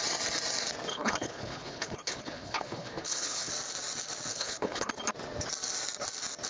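Gas-shielded (dual shield) flux-cored wire welding arc crackling and hissing in three short runs: the first stops about half a second in, the second runs from about three to four seconds in, and the third starts again about a second later. Sharp clicks come in the pauses.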